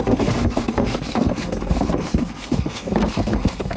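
A sieve being pushed back and forth on its sieve frame to sift pounded earth, making a steady scratchy rasping of quick repeated strokes.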